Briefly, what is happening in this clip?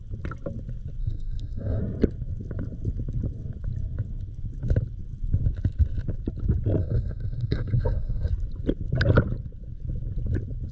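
Muffled underwater rumble and gurgling of water moving past a waterproofed action camera, with scattered sharp clicks and knocks throughout.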